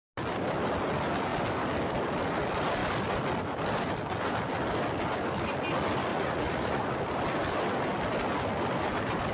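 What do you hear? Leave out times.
Loud, steady wind rush buffeting the microphone of a camera held out on a moving motorcycle, mixed with road and engine noise.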